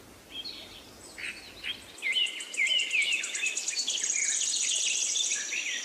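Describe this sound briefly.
Birds chirping and twittering in short, sweeping calls.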